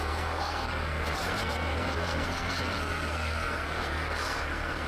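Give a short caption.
Hero Xpulse motorcycle's single-cylinder engine running steadily on an off-road ride, over a constant rush of wind and tyre noise, with scattered short clicks and knocks.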